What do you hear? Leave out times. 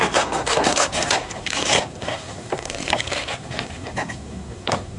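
Paper rustling and crinkling with scissors snipping, as a drawing on a sheet of paper is cut out: a run of short snips and rustles.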